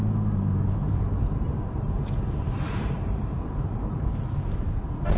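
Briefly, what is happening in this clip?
Car driving noise recorded by a dashcam.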